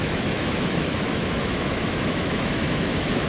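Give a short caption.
Steady rush of flowing river water.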